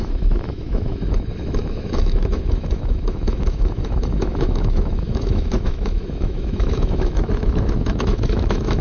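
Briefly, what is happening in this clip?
Summer toboggan sled running fast down a stainless-steel trough: a steady low rumble with continual rapid rattling and clicking.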